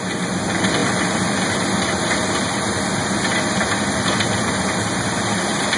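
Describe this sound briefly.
Steady rushing of a heavy rainstorm through window glass, with a low rumble and a few faint ticks of drops.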